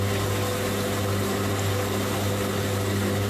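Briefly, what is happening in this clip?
Hoover front-loading washing machine turning its drum slowly with a sudsy load, a steady low hum of motor or pump running throughout. This is the suds-lock stage after the first deep rinse of a cotton 90 °C wash, when excess suds keep the machine from going into a fast spin.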